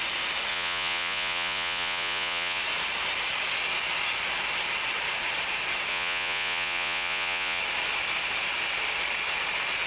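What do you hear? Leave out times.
Band sawmill running steadily, its blade ripping lengthwise through a large mahogany log to cut off a board.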